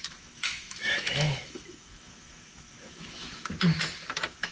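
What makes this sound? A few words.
ratchet wrench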